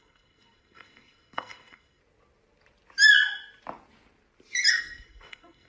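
A puppy gives two short, high-pitched yips about a second and a half apart, each bending in pitch, with a couple of faint knocks before them.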